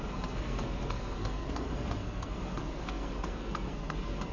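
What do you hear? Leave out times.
Strong blizzard wind blowing steadily.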